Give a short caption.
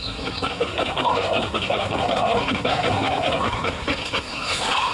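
A dog panting in quick, even breaths.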